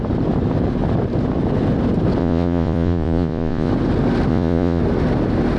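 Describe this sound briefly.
Speedboat motor running steadily under way, with wind rushing over the microphone.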